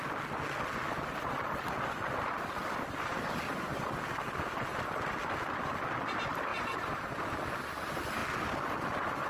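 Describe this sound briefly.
Wind rushing and buffeting over the microphone of a moving motorcycle, with the bike's engine running steadily underneath.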